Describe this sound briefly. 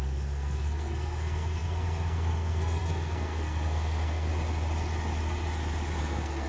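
Komatsu GD535 motor grader's diesel engine running under load as its blade pushes dirt.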